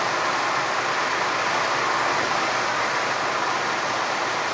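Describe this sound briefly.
Steady road noise inside a moving car: an even rush of tyres and wind heard from the cabin, with no distinct engine note or other events.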